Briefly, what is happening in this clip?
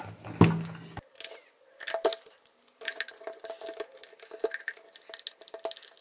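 Irregular clicks, taps and light rattles of a plastic hair dryer housing and a screwdriver being handled as the dryer is taken apart to check its wiring, over a faint steady tone.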